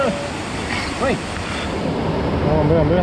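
Steady noise of road traffic passing overhead, with a low rumble building from about halfway through as a vehicle goes by, under short shouts.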